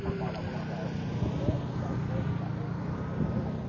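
A vehicle engine running with a steady low hum while people talk over it.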